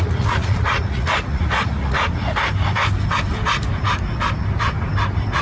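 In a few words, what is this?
dog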